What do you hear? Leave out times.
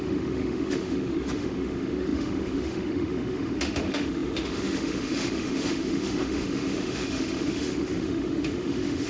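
Steady drone of a kitchen range hood fan running over the stove.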